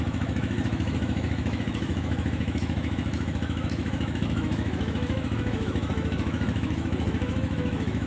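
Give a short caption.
Truck engine idling steadily, a fast, even low rumble.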